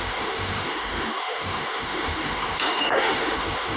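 Steady faint hiss of background noise with three quick, sharp clicks close together about three seconds in, as from small hard objects tapping during brushwork.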